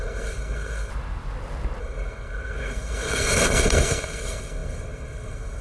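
A golf iron swing: a whoosh of the clubhead that swells for under a second and ends in a single sharp click as the forged-faced Cobra King Forged Tec iron strikes the ball, about three and a half seconds in.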